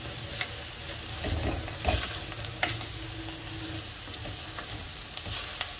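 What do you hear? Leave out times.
Ponnanganni greens sizzling in oil in a clay pot as they are stirred and tossed with a wooden spatula.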